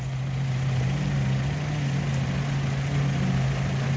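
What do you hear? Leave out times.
Off-road SUV engine running under load with a steady note.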